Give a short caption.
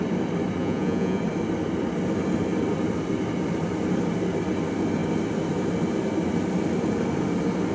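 Farrier's forge running with a steady, unbroken roar.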